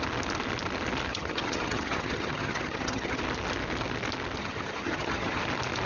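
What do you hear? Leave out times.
Soft, steady rain.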